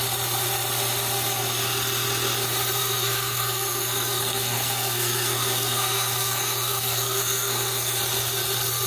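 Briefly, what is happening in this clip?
Small wet diamond-blade saw cutting through an agate: a steady grinding hiss over a constant motor hum.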